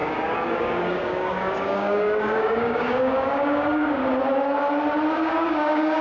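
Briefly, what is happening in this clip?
A car and a MotoGP racing motorcycle pass at low speed on the circuit. One steady engine note climbs gradually.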